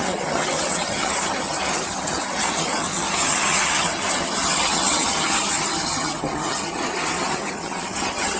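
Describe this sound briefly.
Ground chakkar deluxe (ground spinner firework) burning as it spins on the ground: a loud, steady hiss of spraying sparks.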